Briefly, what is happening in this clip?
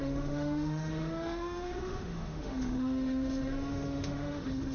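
Rally car engine heard from inside the cabin, revving hard and changing gear: its pitch climbs and drops sharply again and again through the gears. Gravel clatters against the car's underside.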